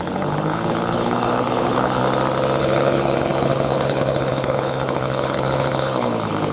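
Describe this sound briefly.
Small piston engine of an RC model airplane running steadily with a high, even buzz.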